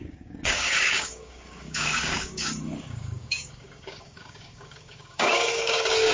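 Long wooden planks being handled and scraped against each other, heard as several separate hissing bursts of noise, the longest and loudest near the end.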